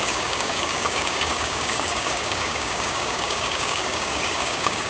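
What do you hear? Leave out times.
Steady rain falling on a corrugated roof overhead, with a few sharper drip taps scattered through it.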